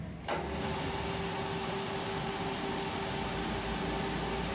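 Engine lathe turning a truck rear axle shaft: a sharp click about half a second in, then a steady machine hum with a held tone as the chuck spins the shaft.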